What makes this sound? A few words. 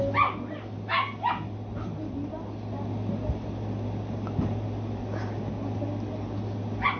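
dog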